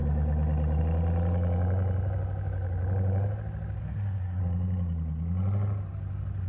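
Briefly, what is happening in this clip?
Koenigsegg Agera RS's twin-turbo V8 running at a steady idle.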